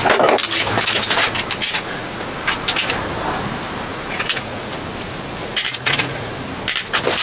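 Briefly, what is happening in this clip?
Metal hand tools and engine parts clinking and clicking in scattered bursts during hand work on a bare LS 5.3L V8 block.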